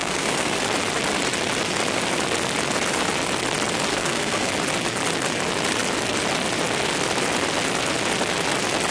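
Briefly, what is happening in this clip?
Helicopter in flight heard from inside the cabin.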